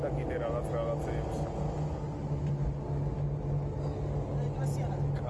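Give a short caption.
A car's engine and road noise heard from inside the cabin while driving.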